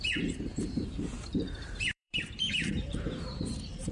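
Small birds chirping, short falling calls heard a few times, with a brief gap of total silence a little past halfway.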